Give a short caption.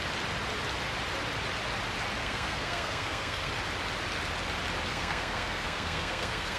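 Steady rain falling, an even, unbroken wash of noise.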